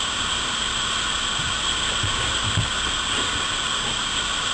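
Steady hiss of background noise, with a few faint soft thumps and one sharper knock a little after halfway.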